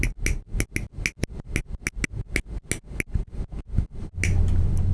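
Ultra-thin single-blade hobby nipper snipping plastic model-kit parts off their sprue gates: a quick series of crisp clicks, about four a second, that stops with a last louder snip about four seconds in, leaving a faint low hum.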